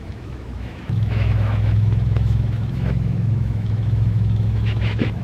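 A low, steady hum starts suddenly about half a second in and keeps going, with faint soft rubbing noises over it.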